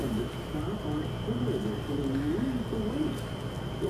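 Low, wavering cooing calls repeating throughout, like a pigeon or dove cooing.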